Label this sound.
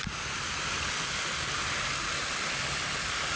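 rushing noise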